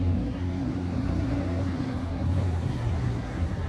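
Street traffic: a car engine running close by with a steady low hum, over a wash of road noise.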